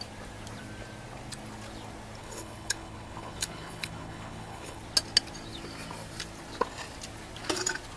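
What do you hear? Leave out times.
Close-up eating sounds: faint chewing and mouth clicks, with scattered sharp clicks and taps of a metal spoon against a bowl.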